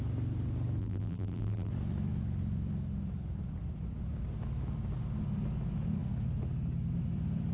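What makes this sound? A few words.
motorcycle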